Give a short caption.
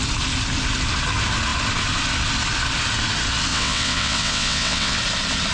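Snapper frying in hot oil: a steady, even sizzle over a low steady rumble.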